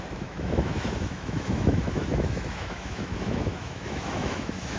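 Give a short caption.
Wind buffeting the microphone on a moving boat, with water rushing and slapping on choppy waves beneath it; the gusts rise and fall unevenly.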